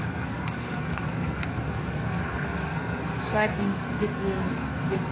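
Electric dog grooming clippers running steadily, with short, high, wavering whimpers from the shih tzu just after the start and again about three and a half seconds in. The groomer takes the dog's discomfort around the face for pain inside his mouth.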